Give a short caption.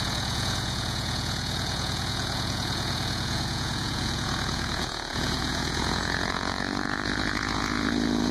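Stearman biplane's radial engine idling steadily as the plane taxis on grass.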